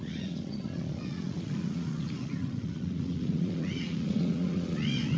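A steady low engine rumble that grows a little louder toward the end, with a few short, arching bird chirps over it.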